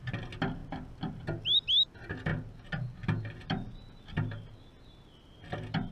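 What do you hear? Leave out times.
Double-collared seedeater (coleiro) singing: four loud bursts of rapid, high chirping notes spread through, with softer chirps between. Many light clicks and taps of a bird hopping about on the cage's wooden perches fill the gaps.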